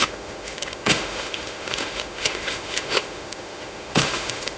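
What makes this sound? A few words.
axe chopping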